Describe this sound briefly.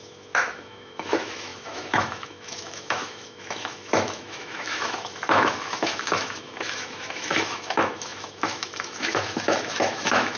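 Steel spoon stirring and scraping thick semolina, curd and water batter in a plastic bowl.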